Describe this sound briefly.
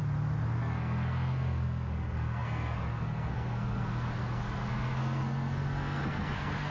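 A car being driven.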